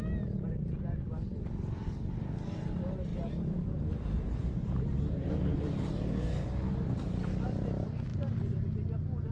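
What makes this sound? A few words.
applause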